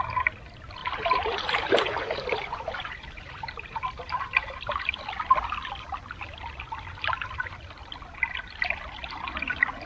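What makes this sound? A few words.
water splashing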